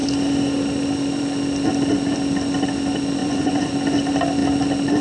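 Steady electrical hum, with faint scratching ticks of a felt-tip marker writing on paper in the second half.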